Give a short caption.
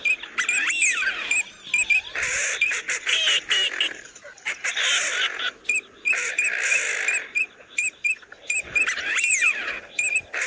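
Birds calling: many repeated whistled calls, several rising and falling in pitch, coming in dense bursts with short gaps between them.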